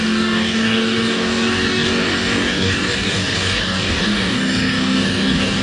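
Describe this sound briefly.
A Steeda-modified 2006 Mustang GT's V8 pulling hard at speed on a race track.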